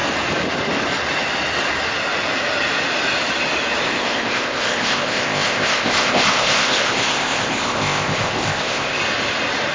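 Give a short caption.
BNSF intermodal Z train of highway trailers on flatcars rolling past at track speed: the steady noise of steel wheels on rail, with a faint high-pitched ringing held throughout.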